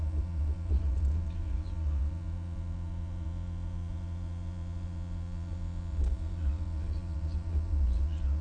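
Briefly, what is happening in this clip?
Steady electrical mains hum with its overtones, unchanging throughout, with a few faint clicks.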